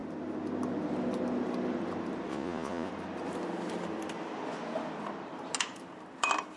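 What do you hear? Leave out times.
Small, irregular metal clicks and clinks, a few ringing briefly, as a bolt and a drive-belt tensioner are handled and fitted by hand on an engine.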